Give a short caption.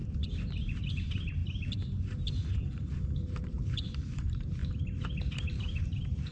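Birds chirping in short repeated phrases over a steady low rumble, with scattered faint clicks.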